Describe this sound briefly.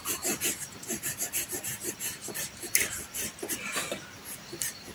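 Soft 10B graphite pencil shading on paper.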